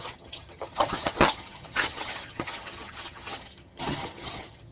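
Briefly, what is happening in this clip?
A cardboard trading-card hobby box being opened and its wrapped card packs handled, with irregular bursts of tearing and crinkling and small clicks.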